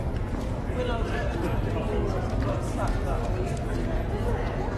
Soundscapes > Indoors
A recording at a London underground station.